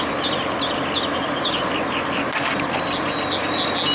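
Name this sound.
bird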